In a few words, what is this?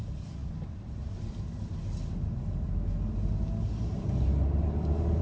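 car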